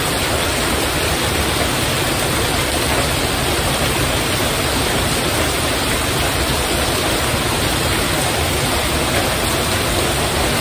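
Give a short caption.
Heavy rain falling steadily on a porch roof, an even, unbroken rush.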